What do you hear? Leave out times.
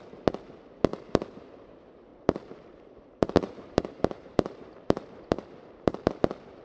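Fireworks show: dozens of sharp bangs from aerial shells bursting, in irregular rapid clusters, each trailing off in a short echo, with two brief lulls between volleys.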